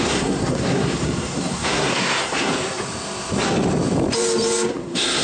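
Steam locomotive at work, heard from inside the cab: a steady hiss of steam and running noise that surges and eases unevenly. A little over four seconds in comes a short chord-like blast of the steam whistle, the loudest sound here.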